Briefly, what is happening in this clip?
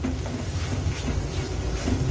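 Ground spice paste frying in oil in a stainless steel kadhai, with a metal spoon stirring and scraping it around the pan, over a steady low rumble.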